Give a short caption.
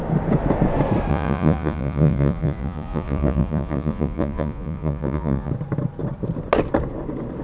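Drop-through longboard (Pantheon Trip) rolling on soft urethane wheels over paved sidewalk: a steady rumble with a quick ticking as the wheels cross the slab joints.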